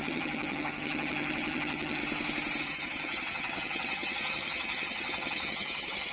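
Single-cylinder diesel engine running steadily, driving a circular saw blade as it rips a split coconut-palm trunk lengthwise. A higher hiss comes in about two and a half seconds in.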